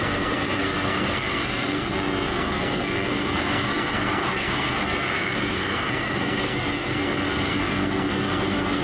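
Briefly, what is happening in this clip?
AgustaWestland AW139 helicopter running on the ground with its rotors turning. Its turbines and rotors make a steady noise with a thin high whine, holding at one level throughout, before lift-off.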